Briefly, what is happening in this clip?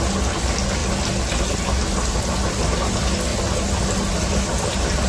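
Fish-fry-coated pork chops deep-frying in very hot oil in an electric deep fryer: a steady sizzle.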